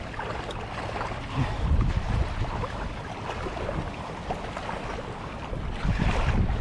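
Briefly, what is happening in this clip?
Wind buffeting the microphone, with small waves lapping in shallow water. It comes in gusts that swell and ease, heaviest in the low rumble.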